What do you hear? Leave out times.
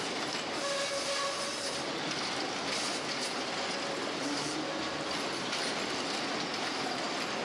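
Morrison-Knudsen 3200-series "L" rapid-transit cars rolling slowly through the tight curves and switches of an elevated junction. Their steel wheels squeal on the curves, the squeal coming and going over and over, above a steady clatter of wheels over the switch points and rail joints.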